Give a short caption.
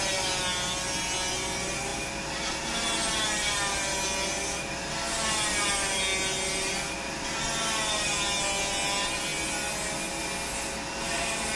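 Rotary power-carving tool grinding balsa wood with a burr, its pitch wavering as it bears into the wood, over the steady running of a vacuum drawing the dust through a water-filled jar.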